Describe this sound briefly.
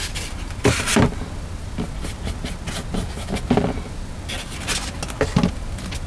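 Paintbrush dry-brushing over the raised hot-glue texture of a diorama piece: quick scratchy strokes of the bristles, with a few sharper knocks.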